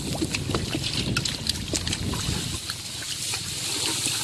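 Muddy shallow water sloshing and splashing as feet and hands churn through it, with many small scattered splashes over a steady low rumble.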